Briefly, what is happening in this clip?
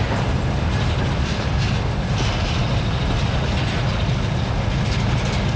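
Freight train of covered grain hopper wagons rolling past at close range: a steady, loud rumble of steel wheels on the rails, with irregular clicks from the wheels and rail joints.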